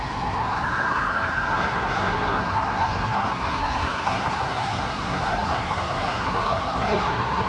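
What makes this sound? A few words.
siren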